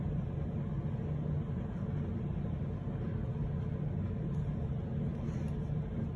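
Cat purring close to the microphone: a steady low rumble.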